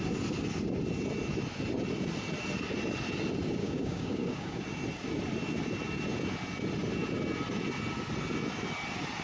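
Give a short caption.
Business jet's rear-mounted turbofan engines running at taxi power, a steady high whine over a low, uneven rumble.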